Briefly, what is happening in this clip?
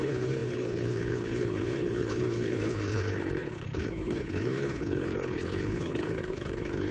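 Yamaha IT400 two-stroke enduro dirt bike engine running continuously as the bike is ridden along a trail.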